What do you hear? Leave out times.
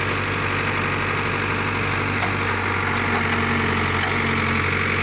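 Tractor-loader backhoe's diesel engine running steadily at an even speed.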